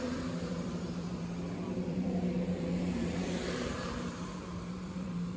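CrossCountry Class 170 Turbostar diesel multiple unit moving past along the platform, its underfloor diesel engines running with a steady drone over the noise of the moving train.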